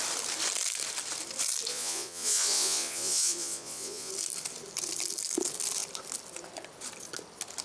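A crisp fried jackfruit papad (halasinakayi happala) being crushed by hand into small pieces, crunching and crackling in irregular bursts about once a second.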